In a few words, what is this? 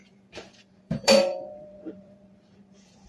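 spoon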